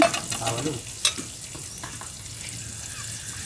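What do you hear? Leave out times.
Sliced garlic frying in oil in a metal pot, a faint sizzle, while a metal spatula stirs it, scraping and clinking against the pot.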